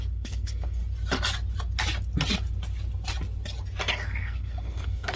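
A deck of tarot cards being shuffled and handled by hand: faint, irregular soft clicks and slides of the cards.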